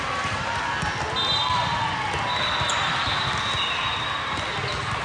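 Volleyballs thudding as they are hit and bounce, several times, over a steady background of voices.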